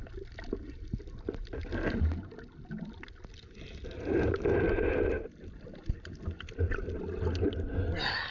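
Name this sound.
water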